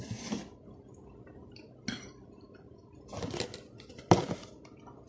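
Eating at a plate: several short, separate clinks and scrapes of cutlery on a dish, the sharpest and loudest knock coming a bit past three and a half seconds in.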